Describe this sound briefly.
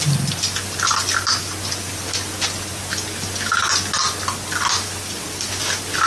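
Several puppies crunching dry kibble: a run of irregular, crisp crunches and clicks, thicker in a few short spells.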